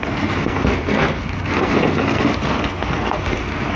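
Black plastic garbage bag rustling and crinkling as hands rummage through it, with a sharp knock about two-thirds of a second in.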